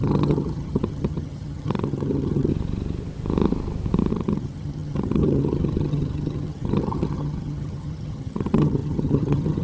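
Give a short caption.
A domestic cat purring steadily.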